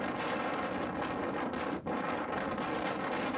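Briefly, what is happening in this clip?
Strong wind blowing over the microphone: a loud, steady rushing noise that flickers with gusts.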